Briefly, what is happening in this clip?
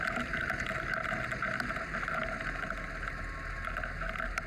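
Water spraying hard from a fire hose, a steady hissing rush with crackling droplets, over the low hum of a fire engine running.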